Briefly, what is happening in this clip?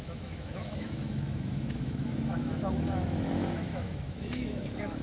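Busy street ambience.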